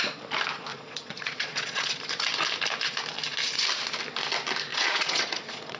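Foil trading-card pack wrapper crinkling in a dense run of quick crisp crackles as a 2007-08 Topps Chrome pack is handled and opened.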